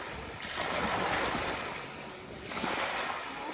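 Small waves breaking and washing up a sandy beach, swelling twice, with wind on the microphone.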